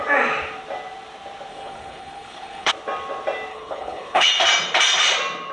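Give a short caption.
Loaded cambered barbell set down on and pressed off the steel safety bars of a power rack during pin presses, giving a few separate metal clanks and knocks.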